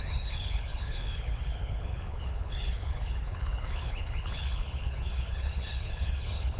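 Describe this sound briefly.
Several birds singing and calling in woodland: many short high chirps.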